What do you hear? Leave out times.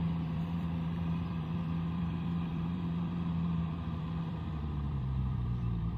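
Kubota tractor's diesel engine running steadily while it pulls a rotavator through a flooded paddy.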